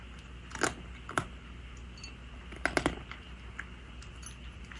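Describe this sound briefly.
A cat eating dry kibble from a ceramic bowl: faint crunches come in short separate bursts, about five of them.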